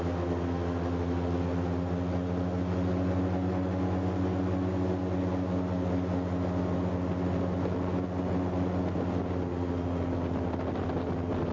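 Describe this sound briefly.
Airboat's engine and rear propeller running steadily at speed: a loud, even drone with a deep low hum.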